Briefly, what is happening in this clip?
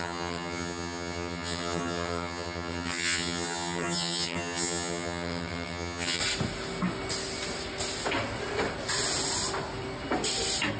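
Automatic corrugated-cardboard palletizing line running: a steady machine hum.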